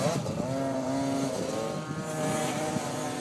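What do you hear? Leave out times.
Small dirt bike engines revving as they ride a motocross track, the pitch rising and falling over and over, with more than one bike running at once.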